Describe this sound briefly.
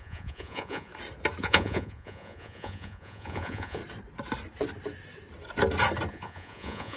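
Rubber drive belt on a semi truck scraping and rubbing as it is worked off around the engine's cooling-fan blades one blade at a time, with irregular clicks and knocks of handling.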